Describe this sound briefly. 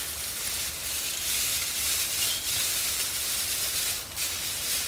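Dry straw rustling in uneven spells as it is gathered and pressed into a nest by hand.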